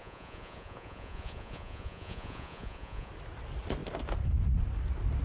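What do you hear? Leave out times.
Steady rush of a river.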